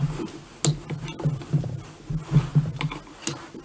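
Light clicks and taps of metal engine parts being handled and shifted as a gearbox shaft is worked out of a moped engine's crankcase, with a few sharper knocks about a second in.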